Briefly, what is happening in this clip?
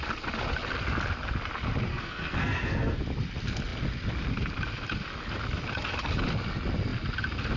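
Wind buffeting the microphone of a camera riding along on a mountain bike, a steady low rumble, with the bike's tyres running over a dirt trail and small rattles and knocks from the bike.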